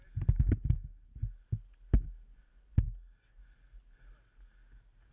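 Downhill mountain bike jolting over a rough dirt trail, picked up by a mounted action camera: a run of hard knocks and thuds in the first three seconds, then quieter rolling with a faint steady hiss.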